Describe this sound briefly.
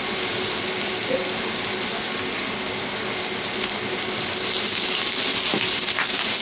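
Shrimp, scallop and salmon sizzling on a steel teppanyaki griddle, with the clicks and scrapes of a knife and fork working on the hot plate.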